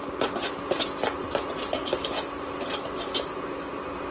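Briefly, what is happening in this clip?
A metal spoon stirring thick masala in a kadhai, scraping and clicking irregularly against the pan, over a steady low hum.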